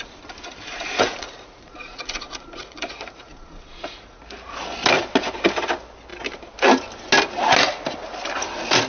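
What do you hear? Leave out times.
Sheet-metal panels of a folding tent stove clicking and clanking as the stove is unfolded and set up, with a handful of sharp metallic clicks.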